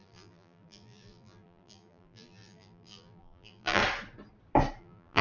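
Kitchen counter handling: faint rustling and light clinks, then from about three and a half seconds in three loud thuds on the counter, roughly half a second to a second apart.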